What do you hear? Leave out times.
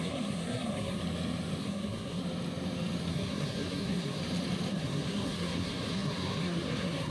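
Kubota DC-105X rice combine harvester's diesel engine running steadily with its threshing machinery while it harvests, a constant low hum. It grows slightly fainter as the machine moves away.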